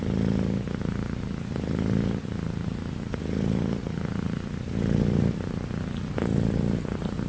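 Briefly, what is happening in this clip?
Kitten purring close to the microphone.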